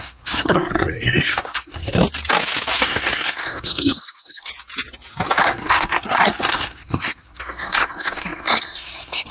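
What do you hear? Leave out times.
Packaging being handled while unboxing: a cardboard shipping box opened and bubble wrap rubbed and pulled. Irregular scraping, rustling and crinkling in uneven bursts throughout.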